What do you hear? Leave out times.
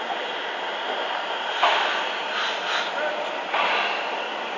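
Steam Motor Coach No 1 ('Coffee Pot') steam railmotor moving slowly.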